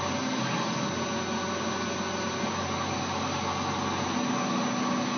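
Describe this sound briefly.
Tormach PCNC 770 CNC mill running a 1/16-inch end mill through a light finishing cut in mild steel.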